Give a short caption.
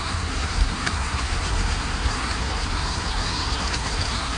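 Steady rain falling, with runs of short, high chirping calls that come and go over it.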